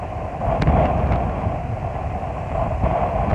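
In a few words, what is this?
wind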